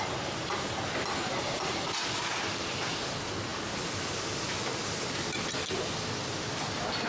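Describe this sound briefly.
Restaurant kitchen background: a steady noise with scattered clinks and knocks of utensils and plates as a dish is plated.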